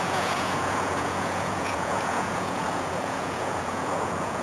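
Steady rushing noise of wind and distant road traffic, with the faint wavering whine of a radio-controlled model airplane's engine flying overhead.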